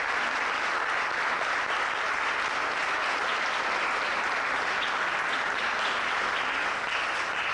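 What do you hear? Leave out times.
Audience applauding.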